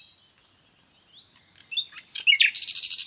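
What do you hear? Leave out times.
Small birds singing: short high chirps and downward-sweeping calls.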